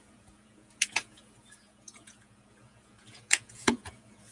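A few sharp clicks and knocks of a lure and small tools handled on a workbench, a pair about a second in and another pair around three and a half to four seconds, over a faint steady hum.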